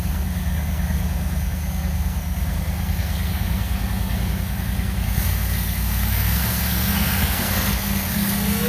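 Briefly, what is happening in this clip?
The 1977 Dodge B200 van's 318 V8 is heard from inside the cab through its new performance exhaust. It runs steadily.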